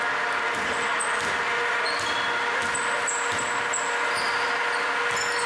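A steady machine-like hum fills the gym, while basketball sneakers squeak briefly on the hardwood court several times and a dribbled basketball knocks faintly.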